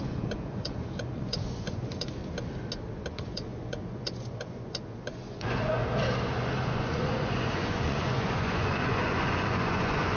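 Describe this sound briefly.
Car running in slow city traffic, heard from inside the cabin.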